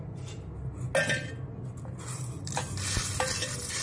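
Roasted dried red chillies being dropped and pressed by hand into a stainless-steel mixer-grinder jar: a sharp clatter about a second in, then irregular crackling and rattling of the brittle chillies against the steel.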